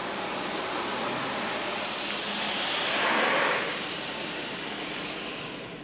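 Automatic in-bay car wash gantry working over the car, heard from inside the cabin: a steady rushing noise that swells to its loudest about three seconds in, then fades near the end.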